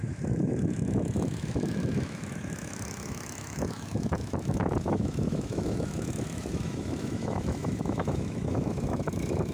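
Strong, gusty wind blowing against the microphone, a low rumble that surges and eases.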